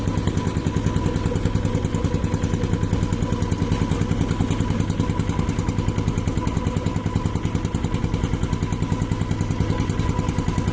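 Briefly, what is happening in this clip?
A wooden riverboat's engine running steadily under way, with a fast, even beat, on a test run after the boat's restoration.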